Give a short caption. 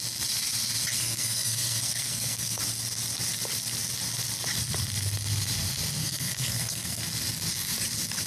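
Ground beef sizzling in olive oil in a small frying pan over a wood fire. A utensil scrapes and taps the pan as the meat is broken up and stirred.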